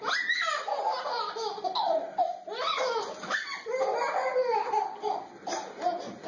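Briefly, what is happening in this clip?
A baby laughing repeatedly, in a string of laughs with brief pauses between them.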